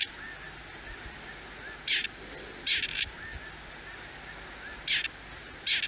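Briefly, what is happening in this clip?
Grey partridges calling: short calls in pairs.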